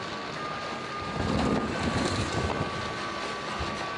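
Fountain water splashing in a concrete bowl, with wind buffeting the microphone and swelling louder about one and a half seconds in. A few sharp knocks are heard.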